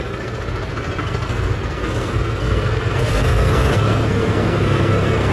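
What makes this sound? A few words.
tractor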